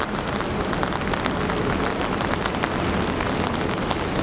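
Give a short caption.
Rain hitting an umbrella steadily, over the low rumble of the laker Paul R. Tregurtha's engines as the ship passes close by.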